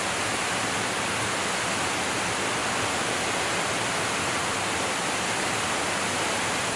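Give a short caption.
Waterfall plunging into its pool: a steady, even rush of falling water.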